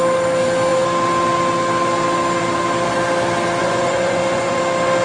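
Thickness planer running steadily: an even motor hum with a few held tones over a light hiss.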